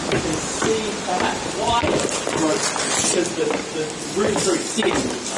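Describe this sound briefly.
Indistinct voices of a group of people talking, with scattered sharp knocks and taps at irregular intervals.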